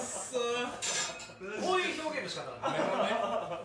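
Plates and utensils clinking on a restaurant table as meat is served, amid men's talk and chuckling, with a cluster of sharp clinks about a second in.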